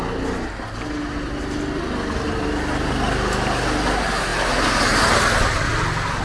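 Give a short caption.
A motor vehicle's engine running close by.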